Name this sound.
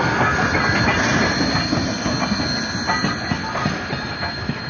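steam locomotive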